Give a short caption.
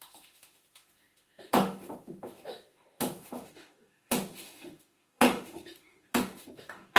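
Large knife chopping a pomfret into steaks on a wooden chopping block.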